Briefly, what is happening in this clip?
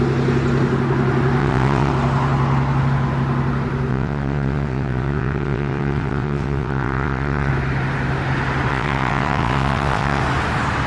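Motor traffic.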